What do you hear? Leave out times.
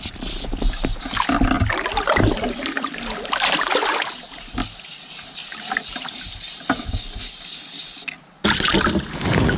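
Water lapping and sloshing against a small fishing boat, with scattered knocks of gear. After a sudden cut, louder irregular rustling and handling noise as a trout is held on a mesh measuring net.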